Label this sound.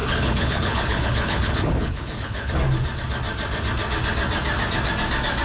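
car engine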